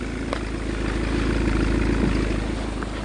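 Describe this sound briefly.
Ford Granada 2.0 L engine idling steadily while warming up after a cold start, heard from outside the car.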